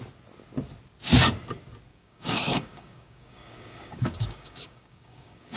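Short effortful breaths and grunts while fumbling at the latch of a pickup truck's sliding rear window, with a few small latch clicks, then a steady rasping rush near the end as the glass starts to move.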